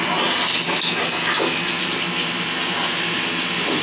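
Tortilla chips frying in hot oil: a steady sizzle, with a few light clicks in the first second and a half.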